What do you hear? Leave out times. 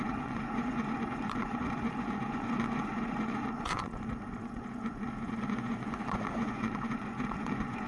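Road bike rolling along a concrete street, heard from a bike-mounted camera.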